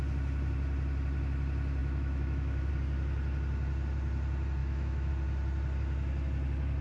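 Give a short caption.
John Deere S660 combine's diesel engine running.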